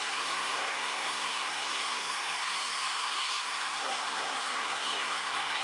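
Steady rushing hiss at an even level, with no distinct sounds standing out.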